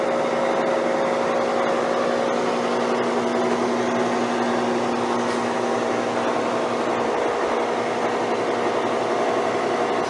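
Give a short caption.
Schaublin SV52 milling machine running, its milling cutter taking a roughing pass along a cast-iron straightedge casting: a steady machine sound with a hum of several steady tones. Late on it changes to a slightly quieter sound with a higher whine.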